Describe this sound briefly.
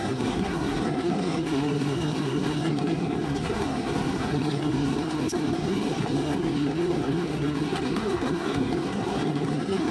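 Bench drill press running steadily as it drills a metal plate.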